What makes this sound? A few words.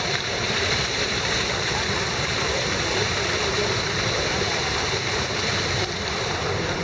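fountain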